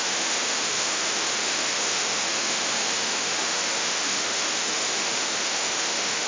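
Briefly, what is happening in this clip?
Whitewater pouring over a rock ledge in a creek.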